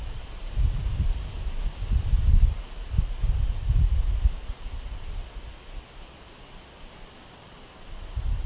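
Crickets chirping in a high, regular pulse that repeats a few times a second, over a steady insect hiss. Low gusts of wind rumble on the microphone, strongest in the first half and again briefly near the end.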